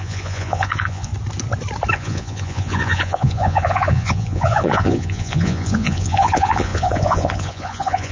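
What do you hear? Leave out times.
Goats chewing and crunching grapes from a heaped wheelbarrow, with many small sharp clicks and crunches.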